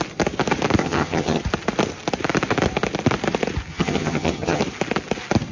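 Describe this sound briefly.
Finale barrage of aerial fireworks shells bursting overhead: a continuous, rapid run of bangs packed close together with no pause.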